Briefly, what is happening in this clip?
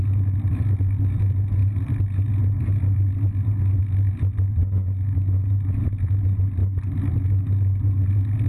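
Steady, loud low rumble of wind buffeting and road vibration picked up by a seat-mounted GoPro Hero 2 on a moving bicycle, with no breaks.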